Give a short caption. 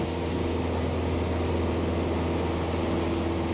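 Motorboat engine running steadily at towing speed, with the rush of the wake and wind buffeting the microphone.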